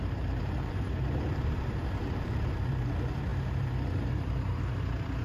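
Diesel engine of a JLG telehandler running steadily at low speed as the machine creeps forward, a constant low hum.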